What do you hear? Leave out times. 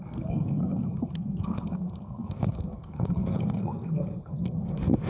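Underwater sound picked up by a camera held below the surface while snorkelling.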